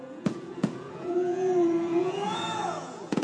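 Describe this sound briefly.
Fireworks.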